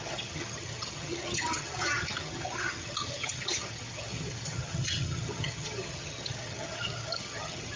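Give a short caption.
Close-up eating sounds: chewing with scattered sharp clicks and wet mouth smacks as cucumber and grilled shrimp are eaten.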